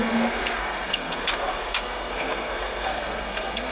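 Mussel shells clicking against each other as they are handled and eaten: a quick run of light clicks through the first two seconds, the sharpest about two seconds in, then a few fainter ones near the end, over steady background noise.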